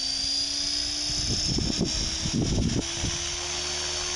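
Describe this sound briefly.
Align T-Rex 500E electric RC helicopter spooling up from a standstill: the brushless motor and drivetrain whine rises steadily in pitch as the main rotor gathers speed toward lift-off.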